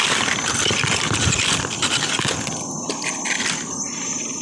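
Dry leaf litter crackling and rustling as it is stepped on or handled, dense for about three seconds and then fading to occasional crackles. Insects trill faintly and steadily in the background.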